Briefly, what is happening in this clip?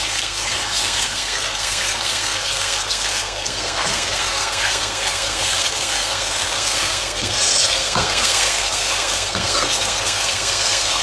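Spice masala sizzling in hot oil in a wok.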